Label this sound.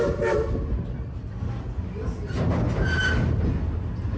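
steam whistle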